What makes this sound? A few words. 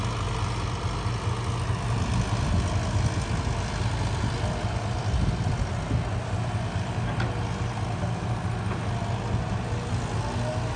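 diesel engine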